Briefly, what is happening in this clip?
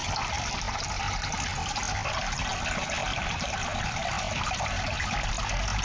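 Water running and trickling steadily.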